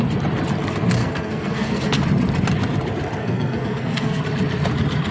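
Fishing boat's engine running steadily, a low drone with scattered light clicks over it.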